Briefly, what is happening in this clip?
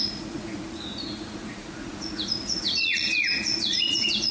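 Male Japanese thrush singing.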